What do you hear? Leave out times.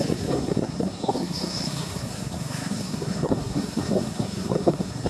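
Motorcycle engine running steadily while riding along a rough dirt road, with wind buffeting the microphone in frequent gusts.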